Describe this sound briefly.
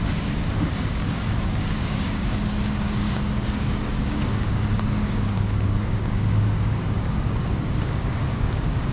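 Steady low rumble of city traffic on wet streets, with wind on the microphone and a few faint ticks.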